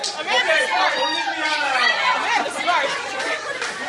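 Several people talking over one another in lively chatter, with voices overlapping throughout.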